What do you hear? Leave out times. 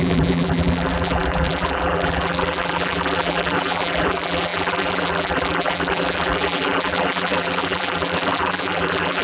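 Steady rush of a shallow creek flowing over stones.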